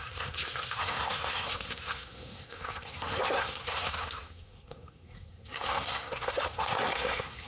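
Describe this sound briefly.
Shallow muddy pond water splashing and sloshing in irregular bursts as a person sweeps and gropes through it with hands and arms while hand fishing.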